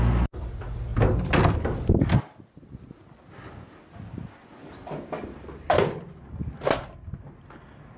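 A glass entrance door being pushed open and swinging: a few short knocks a second or two in, then two sharp, loud clacks about a second apart in the second half.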